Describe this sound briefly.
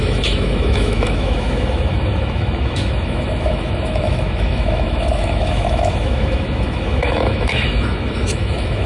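Steady low hum with a few light clicks and knocks.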